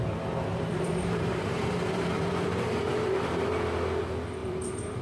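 A motor vehicle's engine running as it passes by, growing louder to a peak about three seconds in and then fading.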